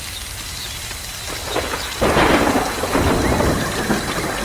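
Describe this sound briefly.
Thunder over a steady hiss.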